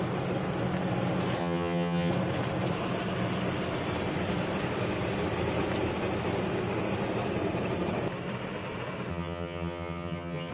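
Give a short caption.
A John Deere 5405 tractor's diesel engine runs steadily under load, driving a rear rotavator whose blades churn soil and banana crop residue.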